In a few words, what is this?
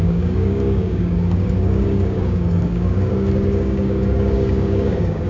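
car engine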